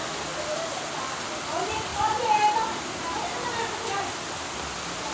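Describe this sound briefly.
Heavy storm rain pouring steadily.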